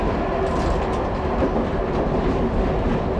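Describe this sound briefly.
Hankai Tramway Mo 161 tram running, heard from inside the car: its nose-suspended traction motors and gears give a steady whine in several pitches over the rumble of the wheels, with scattered clicks from rail joints.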